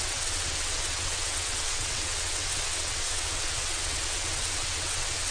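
Loud, steady static hiss with a low hum underneath, unchanging throughout: noise on a livestream camera's audio feed that covers any room sound.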